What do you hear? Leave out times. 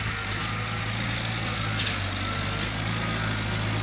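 John Deere 110 backhoe loader's diesel engine running steadily under load while it pulls a three-point-hitch spring-tine cultivator through rocky soil.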